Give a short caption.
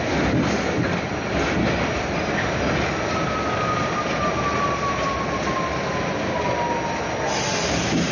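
Kawasaki R68A subway car running and slowing into a station, heard from inside: steady rumble of steel wheels on rail with repeated clicks over rail joints.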